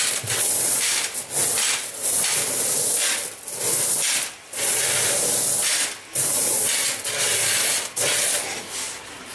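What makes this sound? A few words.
gravel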